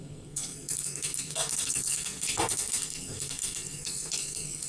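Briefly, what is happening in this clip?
Panch phoron (Bengali five-spice whole seeds) crackling in hot mustard oil in a wok, the tempering stage of the dish.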